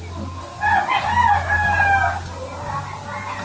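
A rooster crowing once, about half a second in, over a steady low hum.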